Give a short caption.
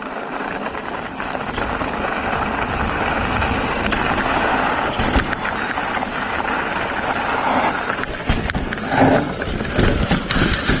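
Specialized Turbo Levo electric mountain bike riding over a gravel and leaf-covered dirt trail.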